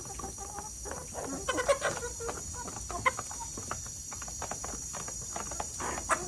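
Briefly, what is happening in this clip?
A flock of chickens clucking softly in short, scattered calls while they peck at food, with many quick taps mixed in.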